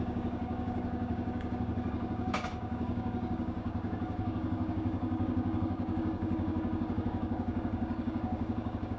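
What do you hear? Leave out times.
Yamaha XT250's air-cooled single-cylinder four-stroke engine idling steadily.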